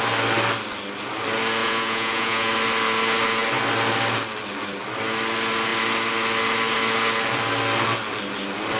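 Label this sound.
chain grinder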